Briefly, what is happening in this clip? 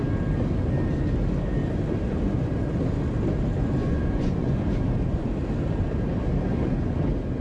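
Herzog ballast hopper cars rolling past on steel wheels: a steady rumble with clickety-clack over the rail joints.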